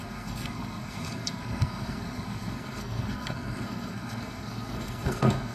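Steady low rumble from the cooker with the stew pan heating on the gas hob. There are a few faint clicks and a sharper knock about five seconds in.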